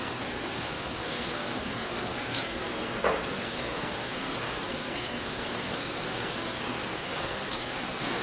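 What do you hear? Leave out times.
Night-time rainforest insect chorus: a steady high hiss of calling insects.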